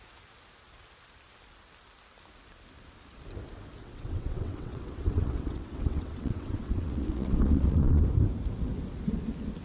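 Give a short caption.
Steady heavy rain with a long roll of thunder.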